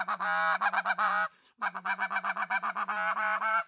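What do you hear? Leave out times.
NoCo White Out snow goose call blown in a full calling cadence, imitating a flock of snow geese.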